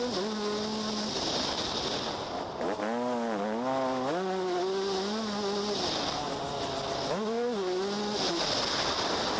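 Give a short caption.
Yamaha YZ125 two-stroke single-cylinder motocross engine, heard from on board, revving hard.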